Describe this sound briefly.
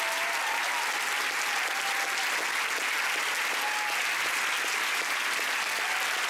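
A large theatre audience applauding steadily.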